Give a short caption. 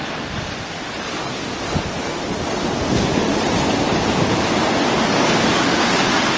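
Surf breaking and washing up a sandy shore, swelling and easing several times as waves come in, with wind rumbling on the microphone.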